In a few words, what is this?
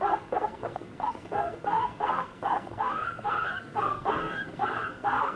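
guinea pig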